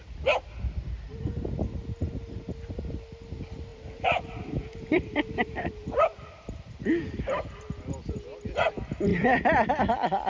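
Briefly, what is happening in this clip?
Dogs at play barking now and then in short bursts.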